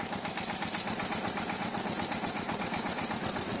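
Diesel engine of a walking tractor (tobata) running steadily at idle just after an electric start, with a fast, even chugging beat.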